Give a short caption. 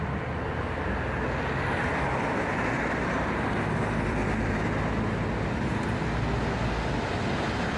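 Sydney double-deck electric suburban train passing close by: wheels on rail with a low steady hum.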